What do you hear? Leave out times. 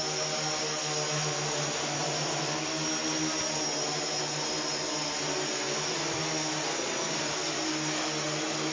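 X8 octocopter's eight electric motors and propellers buzzing steadily in hover, with a high whine above the hum.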